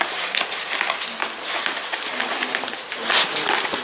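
Handling noise from a small dog in a plastic cone collar on a steel exam table: scattered light clicks and rustles as it shifts and is held, with a louder rustle about three and a half seconds in.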